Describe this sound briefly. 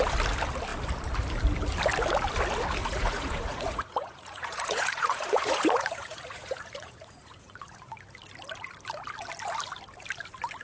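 Small waves of the Bothnian Sea lapping and splashing against shoreline rocks, with water trickling between them.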